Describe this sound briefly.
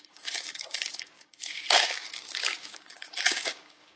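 Foil Topps Chrome card pack being torn open and its wrapper crinkled by hand: a run of irregular crackling rustles.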